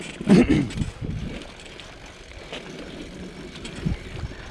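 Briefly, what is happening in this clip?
Mountain bike rattling and crunching over a rough, rocky dirt track.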